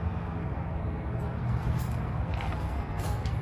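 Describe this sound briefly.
A steady low mechanical rumble.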